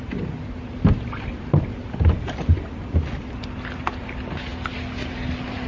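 Footsteps on wooden dock boards: five heavy thuds about half a second apart, followed by a few light clicks and knocks as gear is handled in a moored bass boat, over a steady low hum.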